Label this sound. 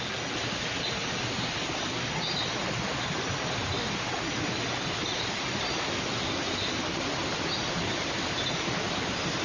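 water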